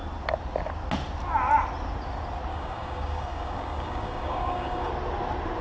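A few sharp knocks of padded foam weapons striking in a fight, the loudest about half a second in, followed by a brief wavering shout from a fighter just before one and a half seconds in.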